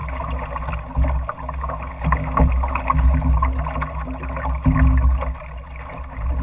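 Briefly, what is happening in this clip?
Water lapping and splashing against the hull of a small sailing dory, a busy sloshing with many small slaps over a steady low rumble.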